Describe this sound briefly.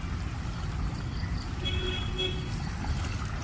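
Steady low rush of a flowing river.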